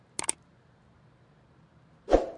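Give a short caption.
Two cats scuffling and pouncing: two loud thumps with rustling around them, and a couple of short sharp clicks between them.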